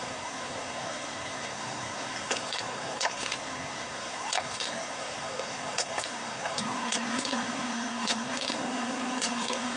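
Soldering iron working solder joints on a circuit board: scattered small, sharp clicks and ticks, about fifteen over several seconds. A low steady hum joins about seven seconds in.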